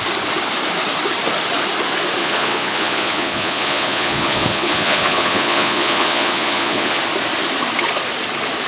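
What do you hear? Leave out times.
Shallow stream running over rocks, a steady sound of flowing water, with hands splashing in it as a gutted fish is rinsed.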